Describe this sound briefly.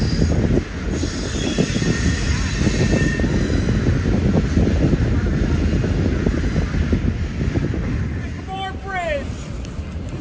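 Wind on the microphone and the low rumble of a train rolling, heard from an open-air car.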